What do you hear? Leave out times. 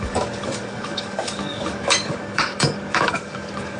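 Chef's knife and utensils knocking on a wooden chopping board as a peeled cucumber is cut lengthwise: a scatter of sharp knocks and clicks.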